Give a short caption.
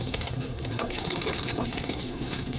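Trigger spray bottle spritzing water onto a live-edge maple board, a scatter of short hissing squirts and trigger clicks.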